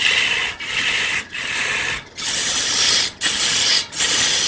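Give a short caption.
Turning tool cutting into wood spinning on a lathe: a steady, hissing scrape broken by many short gaps as the cut breaks off and starts again.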